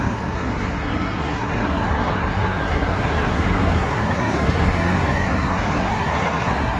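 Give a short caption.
Road traffic: cars passing close by on the service road over a steady rush of highway traffic, tyre and engine noise with no single sound standing out.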